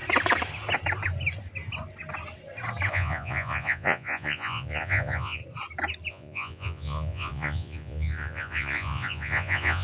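A flock of domestic ducklings peeping and a white domestic duck calling as they crowd in to be fed, many short calls overlapping in a dense, unbroken chatter, with a low rumble underneath.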